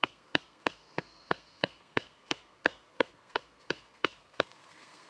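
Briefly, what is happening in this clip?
Footsteps rustling through dry leaf litter.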